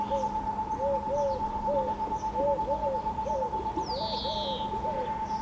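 A dove cooing in repeated three-note phrases over a steady high whine, likely the boat's Engiro electric drive motor running while cruising. A small songbird gives a short falling trill about three and a half seconds in, among faint chirps.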